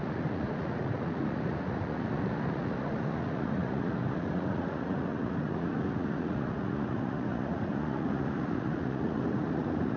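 Mudflow of thick muddy water and debris surging past, a loud, steady rushing noise.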